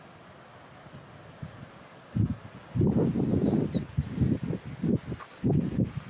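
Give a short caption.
Wind buffeting a phone's microphone.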